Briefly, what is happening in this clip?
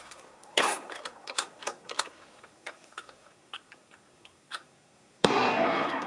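Carcano M38 short rifle in 6.5mm firing cast-bullet loads.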